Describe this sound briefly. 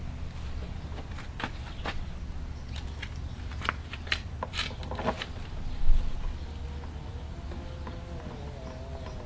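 Small clicks, taps and knocks of hand-fitting bolts and a plastic fairing panel on a motorcycle, over a low rumble.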